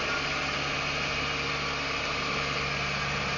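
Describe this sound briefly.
Diesel engine of an ISEKI TJV tractor running steadily under load as it tills with a rear rotary, heard from inside the closed cab as a constant hum.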